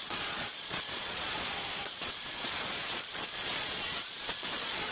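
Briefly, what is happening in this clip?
Corded angle grinder with a thin cut-off disc slicing through protruding metal bolt ends, a harsh continuous hiss. The motor's whine sags and recovers again and again as the disc bites into one bolt after another.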